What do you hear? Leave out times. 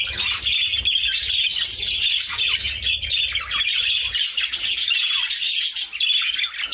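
Budgerigars chattering and warbling without a break, a dense run of quick chirps and scratchy squawks.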